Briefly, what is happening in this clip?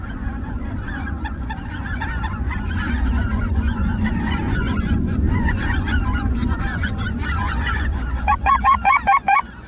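A flock of wild geese honking steadily overhead.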